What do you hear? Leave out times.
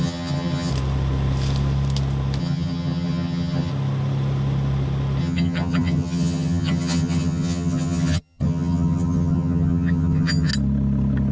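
Jeep Wrangler engine idling steadily, with scattered light metal clinks as a winch line, hook and bumper D-ring shackle are handled.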